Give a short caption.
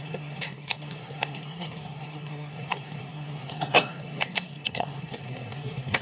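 Irregular light metallic clicks and taps of hand tools and engine parts being handled.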